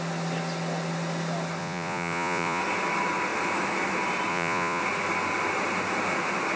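Doosan Puma V550 CNC vertical turning center running, its 18-inch chuck spinning a large disc-shaped workpiece, with a steady rushing machine noise. About two seconds in, a low hum drops away, the rushing grows louder, and a faint whine rises slightly.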